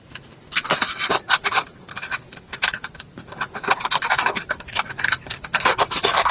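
Cardboard packaging and a small plastic toy being handled: scratching, rustling and light clicks as a toy buggy is worked free of its card insert.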